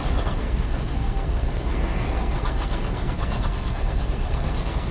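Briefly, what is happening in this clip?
Pencil shading on paper: a steady scratchy rubbing of graphite strokes going back and forth, louder in a few short spells.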